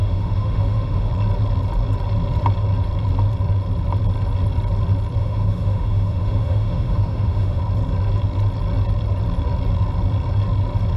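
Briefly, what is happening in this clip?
Steady low rumble of wind and tyre noise picked up by a bike-mounted action camera as a road bike climbs on tarmac, with a faint steady whine above it.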